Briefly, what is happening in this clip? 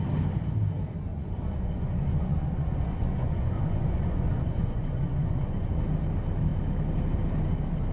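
Articulated city bus's engine and drivetrain running under way, heard from inside the passenger cabin: a steady low drone that dips briefly a few times as the load changes.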